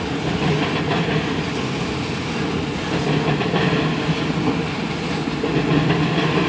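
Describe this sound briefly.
Double-stack intermodal freight cars rolling past.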